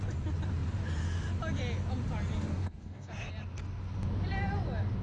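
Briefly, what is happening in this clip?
Bus engine running with a steady low drone inside the cabin, under women's laughter and chatter.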